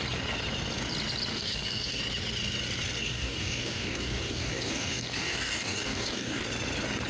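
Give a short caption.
Motorised toy Thomas the Tank Engine running on plastic track with its cars: a steady whirring motor and rattling wheels.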